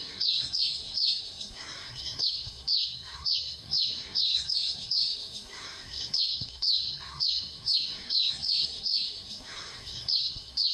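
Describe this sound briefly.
Baby chicks peeping.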